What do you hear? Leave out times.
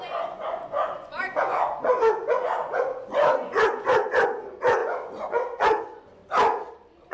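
Several dogs barking and yipping in rapid, almost unbroken volleys as they play and chase, with only brief lulls.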